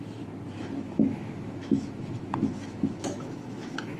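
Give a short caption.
Marker pen drawing on a whiteboard: short scattered strokes with brief squeaks and light taps.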